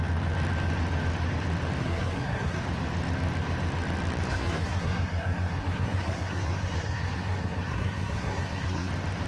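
CSX freight train's boxcars rolling across a steel girder bridge: a steady low rumble with a quick pulsing of wheels over the rails and a faint thin high whine, easing off a little near the end.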